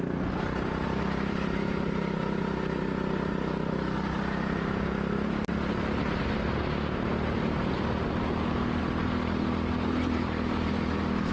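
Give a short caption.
Go-kart engine running hard during a race, its pitch rising and falling slowly as it speeds up and slows down.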